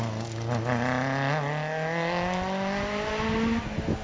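Rally car engine accelerating hard in one long pull, its note climbing steadily for nearly four seconds, then dropping away near the end.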